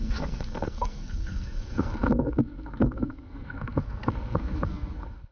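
Wind rumbling on the microphone aboard a fishing kayak, with a run of irregular knocks and thumps from handling on board. The sound cuts off abruptly near the end.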